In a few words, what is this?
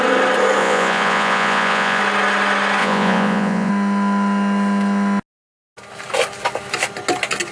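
lathe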